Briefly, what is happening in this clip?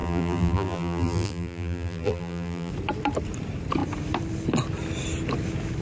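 A motorboat's engine running with a steady low hum, with scattered short knocks and clicks.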